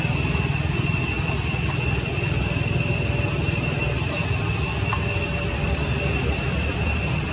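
A steady, high-pitched insect drone holding one pitch throughout, over a low, continuous rumble.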